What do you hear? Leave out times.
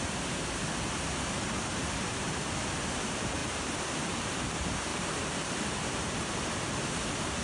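Nunobiki Falls in flood, swollen by record rainfall: a loud, steady rush of a large volume of muddy water crashing into the plunge pool.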